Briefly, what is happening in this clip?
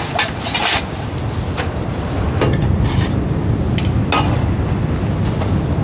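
Clinks and knocks of metal camping gear being handled, a folding metal mesh rack being opened and set down, over a steady low rumble. There are about half a dozen sharp clacks.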